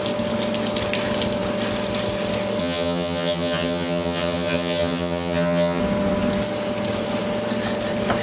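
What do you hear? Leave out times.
A hose lance spraying water onto a locomotive radiator core, a steady hiss of water over a constant machine hum.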